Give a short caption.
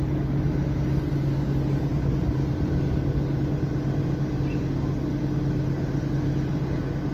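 Steady low mechanical drone with a constant deep hum, like a running engine, unchanged throughout.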